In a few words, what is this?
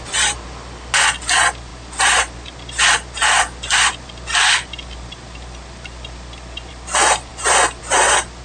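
airbrush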